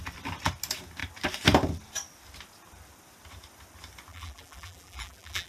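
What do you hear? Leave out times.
Socket ratchet clicking in quick runs as a bolt on a Honda XL250S front brake panel is undone.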